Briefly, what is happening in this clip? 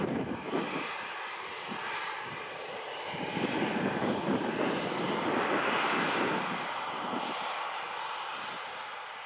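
Boeing 737-800's CFM56-7B turbofan engines running at low power as the jet rolls toward the listener: a steady jet whine with several held tones and a deeper rumble that swells at times.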